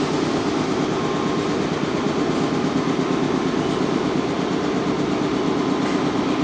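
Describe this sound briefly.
A red Meitetsu electric commuter train standing at an underground platform, its equipment humming steadily.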